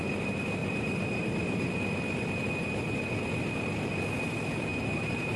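Large Wärtsilä generator engine running steadily at close range, an unbroken machinery din with a constant high whine on top.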